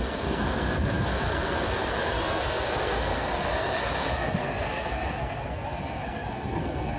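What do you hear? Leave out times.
A freight train of open coal wagons passing close by, hauled by a PKP ET22 electric locomotive at its head. The rumble and clatter of the wagons' wheels on the rails run steadily throughout.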